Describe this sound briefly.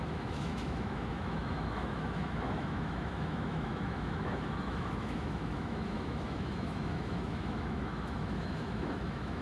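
Steady running noise of a JR West 223 series electric train under way, heard from inside its front cab car: a continuous rumble of wheels on rail with no distinct events.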